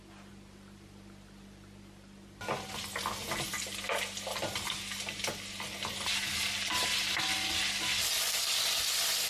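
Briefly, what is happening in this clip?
Diced onion and carrot frying in oil in an enamelled pot, sizzling as they are stirred with a wooden spoon, with scraping clicks of the spoon against the pot.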